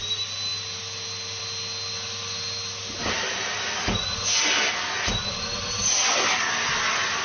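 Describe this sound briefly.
Numatic James cylinder vacuum cleaner running steadily.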